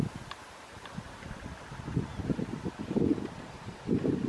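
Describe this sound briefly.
Wind buffeting the microphone in irregular low rumbling gusts.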